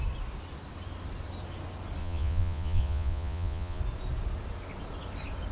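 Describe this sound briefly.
Outdoor ambience.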